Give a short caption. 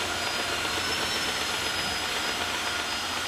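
Tineco Floor One S3 cordless wet-dry floor washer running in auto mode, a steady motor whir with a high whine.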